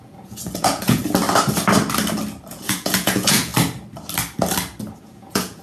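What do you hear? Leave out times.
Blue Speed Stacks plastic sport-stacking cups being stacked up and down fast on a stacking mat.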